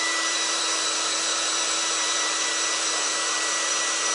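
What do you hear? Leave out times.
Handheld hair dryer switched on and blowing steadily.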